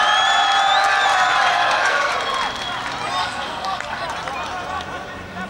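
Football spectators shouting: several voices hold one long drawn-out shout for about three seconds, then it breaks up into scattered shouts and chatter.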